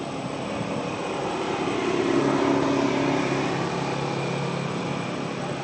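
A distant engine drones steadily, growing louder toward the middle and easing off again, like a motor passing at a distance.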